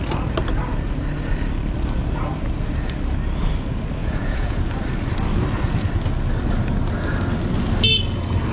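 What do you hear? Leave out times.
Mountain bike riding on a dirt road.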